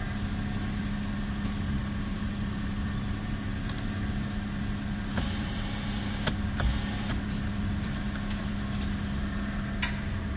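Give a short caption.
Toyota Land Cruiser Prado's 3.4 L petrol V6 (5VZ-FE) running, heard from inside the cabin.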